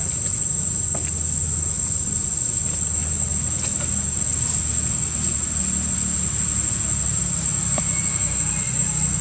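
Steady high-pitched drone of insects such as cicadas or crickets, with a low rumble underneath and a few faint ticks.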